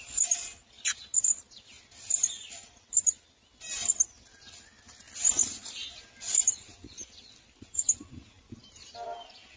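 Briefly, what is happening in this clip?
Small birds chirping at a nest.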